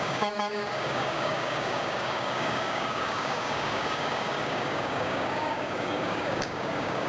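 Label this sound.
car horn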